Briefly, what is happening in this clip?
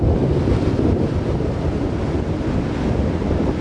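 Wind on the microphone over moving water.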